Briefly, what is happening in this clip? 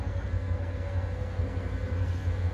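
Several diesel locomotives working in multiple at the head of a freight train, their engines giving a deep steady hum that grows steadily louder as the train approaches and draws level.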